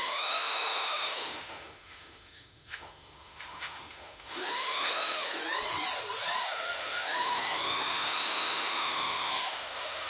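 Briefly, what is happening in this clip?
Electric motor of a Duratrax Evader RC truck whining up and down in pitch with bursts of throttle as it spins donuts, wheels spinning on wet concrete.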